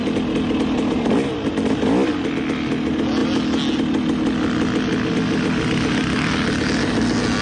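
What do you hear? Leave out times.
KTM 300 XC two-stroke dirt bike engine under way.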